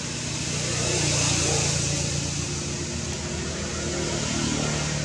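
Motor vehicle engine running steadily, swelling louder about half a second in.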